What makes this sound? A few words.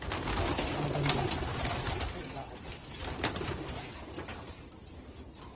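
pigeon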